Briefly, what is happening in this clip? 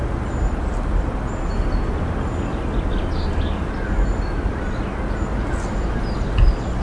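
Hands kneading and rolling soft yeast dough into balls on a floured counter: quiet handling.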